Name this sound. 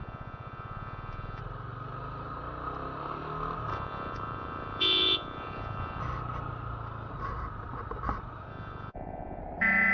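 motorcycle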